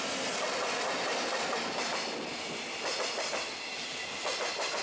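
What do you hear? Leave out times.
A freight train of empty Chiki 5500 rail-transport flatcars, hauled by an EF64 electric locomotive, passes close by just after leaving the station, its wheels clacking over the rail joints.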